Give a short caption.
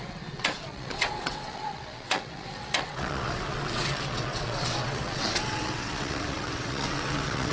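Street ambience: a steady traffic hum with a murmur of voices and scattered sharp clicks and clatters.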